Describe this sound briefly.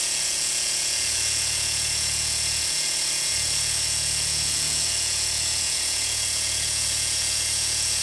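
Small alcohol-fired Stirling engine running steadily with a high mechanical whirr while it drives a small generator.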